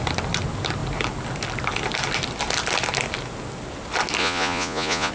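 Plastic zip-top bag crinkling in the hands as fiber-plaster slurry is squeezed out through a cut corner. Soft scattered crinkles, busiest about halfway through and again near the end, then the sound cuts off suddenly.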